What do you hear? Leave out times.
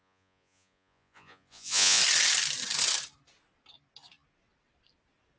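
Communion bread being broken by hand.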